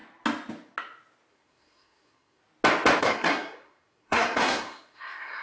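Knuckles knocking on the lid of a wooden box fitted with a knock sensor: after three sharp knocks near the start and a pause, a knock code is rapped out, four quick knocks then two more. This is the secret-knock pattern that releases the box's magnetic lock.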